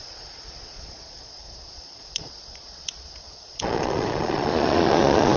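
Screw-on gas canister camping stove: a soft hiss of gas and a few sharp clicks, then the burner catches suddenly about three and a half seconds in and burns with a steady rush that slowly grows louder, pushing out a lot of gas.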